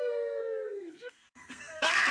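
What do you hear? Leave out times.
Dog howling.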